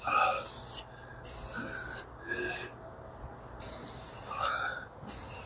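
Aerosol can of black spray paint hissing in four short sprays of about a second each, with brief pauses between them.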